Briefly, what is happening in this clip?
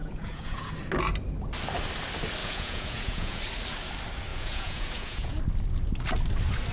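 Garden hose pistol-grip spray nozzle spraying water over a salted octopus, rinsing it off at the fillet table.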